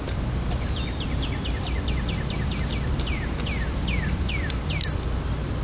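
A bird singing a run of about fifteen quick whistled notes, each sliding downward in pitch. The notes come more slowly and drop further toward the end, over a faint steady low rumble.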